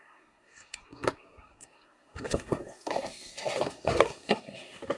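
Stiff paper underlay crackling and rustling as it is unrolled and pressed flat against a timber dormer cheek, with one sharp knock about a second in.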